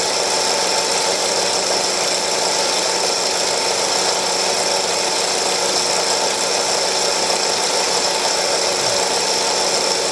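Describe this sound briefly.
Film projector running: a steady whir and hum that does not change at all.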